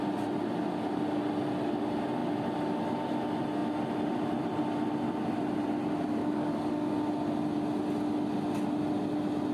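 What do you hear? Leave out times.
Apollo asphalt paver's diesel engine running steadily while laying asphalt: a loud, constant drone with a steady hum.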